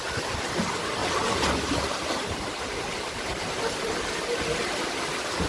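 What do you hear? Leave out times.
Steady rush of running water at a water park, with faint voices of people in the background.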